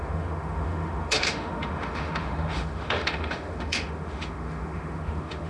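Metal bicycle brake parts being handled and fitted, giving a few light, scattered metallic clicks and taps, the sharpest about a second and a half, two and a half and three and a half seconds in.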